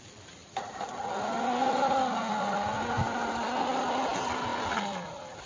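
An engine-like vroom drone whose pitch bends gently up and down, starting with a click about half a second in and fading out near the end.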